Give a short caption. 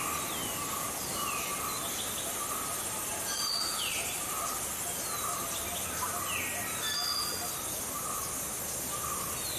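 Tropical jungle ambience with birds calling: short downward-sweeping chirps over a steady run of repeated notes, and a high insect trill.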